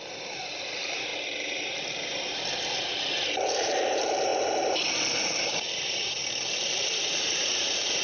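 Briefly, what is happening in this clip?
Taigen Panther PRO 1/16 radio-controlled tank driving: a steady mechanical whine from its electric drive motors and metal gearboxes and tracks. The sound changes abruptly several times.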